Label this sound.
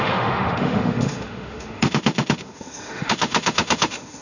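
machine gun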